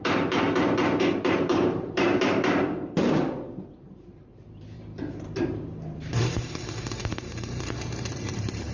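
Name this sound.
hammer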